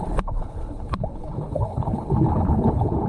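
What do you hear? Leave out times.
Underwater sound through an action camera's waterproof housing: a muffled, low rumble and gurgle of water and scuba divers' exhaled regulator bubbles, rising and falling unevenly.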